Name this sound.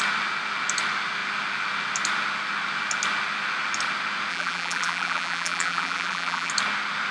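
computer mouse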